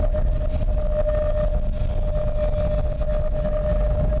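Tram running along its track: a heavy, steady low rumble of the wheels and running gear, with a steady whine held over it that stops near the end.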